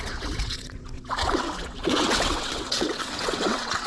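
A hooked barramundi thrashing and splashing at the surface beside an aluminium boat, starting about a second in and going on in choppy bursts.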